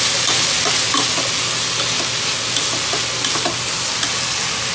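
Broccoli and pasta sizzling in a hot pan as a wooden spatula stirs through them, with a steady hiss and occasional light clicks of the spatula against the pan.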